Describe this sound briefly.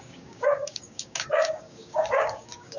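Plastic snack and coffee packets crinkling as they are handled, in two long spells.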